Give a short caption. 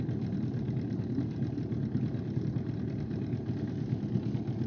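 Small boat's outboard motor running steadily, an even low drone.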